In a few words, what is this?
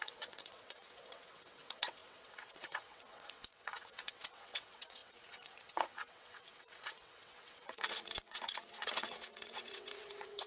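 drill press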